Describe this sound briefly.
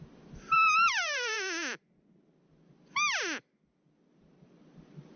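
Elk cow calls.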